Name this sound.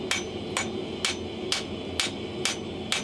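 hammer on anvil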